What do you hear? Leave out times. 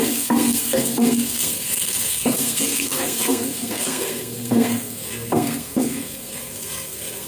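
Wooden spatula scraping and stirring boiled egg pieces through spice masala in a non-stick frying pan, with the oil sizzling on a low flame. The strokes come in irregular bursts.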